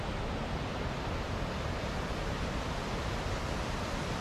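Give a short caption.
Steady rush of river water pouring over rock ledges in a cascade, broken by a few brief silences.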